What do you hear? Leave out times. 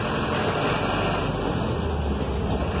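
Mercedes-Benz city bus's diesel engine running with a steady low hum, with road noise from the moving bus, heard from the driver's area inside the bus.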